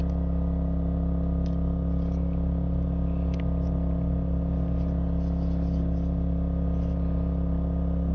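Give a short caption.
A steady low hum with faint, scattered small clicks and taps.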